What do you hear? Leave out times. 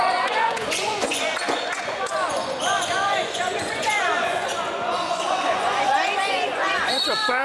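A basketball game in a gym: a ball bouncing on the hardwood court and sneakers squeaking, under steady chatter from players and spectators, all echoing in the hall.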